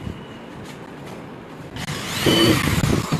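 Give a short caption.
Cordless drill running in about four short bursts against a laminated wooden box panel, its motor whine rising and falling with each burst, with scattered knocks and clicks between.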